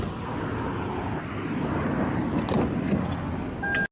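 Steady motor-vehicle noise at a roadside, a car running or traffic going by, with two faint short clicks near the end.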